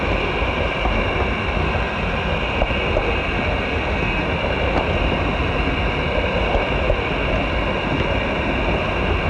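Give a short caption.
Gauge 0 model train rolling along its track, heard from a camera riding on one of its wagons: a steady rumble of wheels and running gear carried through the wagon.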